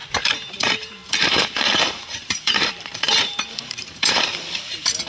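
Metal hoe chopping into dry, stony soil: a string of irregular sharp strikes with a metallic clink, several followed by a short scrape of earth.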